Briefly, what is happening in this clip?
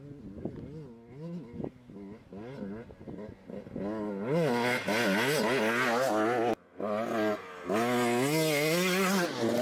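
Two-stroke single-cylinder engine of a KTM 125 XCW enduro bike revving up and easing off again and again as it is ridden off-road. It comes in several separate stretches that cut off suddenly.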